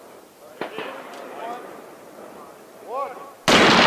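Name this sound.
rifle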